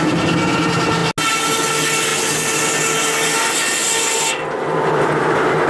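Large circular sawmill blade running at speed, with a steady ringing hum of the mill. A little past halfway the sound changes to a rougher rasp as the blade bites into the log.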